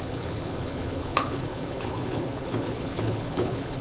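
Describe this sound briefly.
Bread-potato rolls deep-frying in hot oil in a steel pot: a steady sizzle and bubbling with scattered crackles. A few sharper clicks come as a steel slotted spoon ladles oil over the tops of the rolls.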